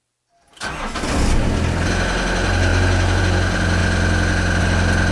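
Motorboat engine starting about half a second in, then idling steadily.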